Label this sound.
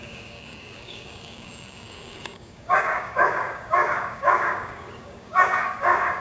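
dog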